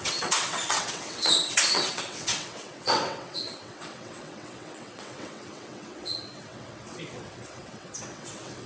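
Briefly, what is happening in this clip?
Table tennis ball clicking off rubber bats and the tabletop in a doubles rally.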